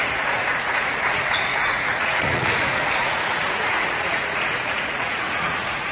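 Steady applause-like crowd noise, an even hiss of clapping and hall noise that neither builds nor stops.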